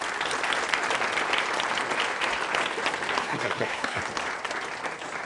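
Audience applauding, many hands clapping together, dying down near the end.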